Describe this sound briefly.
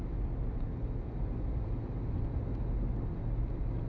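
Steady low rumble of road and engine noise inside a moving car.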